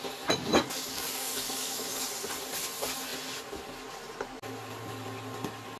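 A wooden spoon stirs a thick ground beef and vegetable sauce in a stainless steel pan over a steady hiss of simmering, with a few scraping knocks in the first second. A low steady hum comes in about two-thirds through, and the sound cuts off abruptly at the very end.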